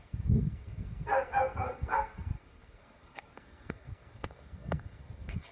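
A dog barking four times in quick succession about a second in, over a low rumble. A few sharp clicks follow in the quieter second half.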